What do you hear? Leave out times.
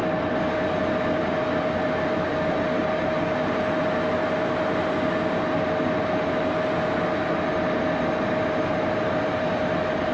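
Axelson engine lathe running steadily at about 628 RPM with a steady whine over the machine noise. It is taking a light hand-fed cut on a 12L14 steel piece held about 13 inches out from the spindle bearings, and it cuts without chatter.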